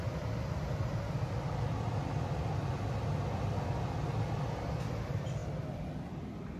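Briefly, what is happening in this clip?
Tempstar gas furnace's blower running steadily, with its access door off.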